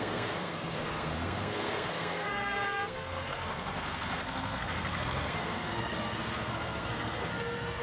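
Tractor engine running steadily and loud, with a single short horn toot about two seconds in.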